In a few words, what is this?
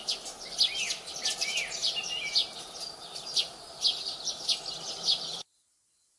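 sparrow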